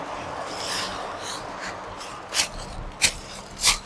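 Footsteps crunching through dry fallen leaves, with a faint rustle, then three sharper crunches about two-thirds of a second apart near the end.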